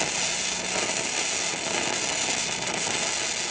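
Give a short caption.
MIG welder arc crackling and sputtering steadily as a steel repair plate is welded into a skid-steer's track frame.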